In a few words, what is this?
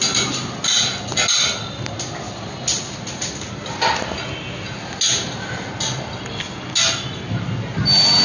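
power drill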